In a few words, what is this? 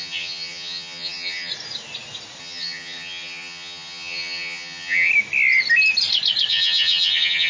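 bird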